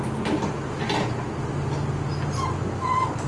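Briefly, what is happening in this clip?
Puppies whimpering while they wait to be fed.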